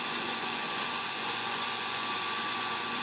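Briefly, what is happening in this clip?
Compact tractor engine running steadily at working revs while driving a rear-mounted mower through grass, with a steady whine over the engine note.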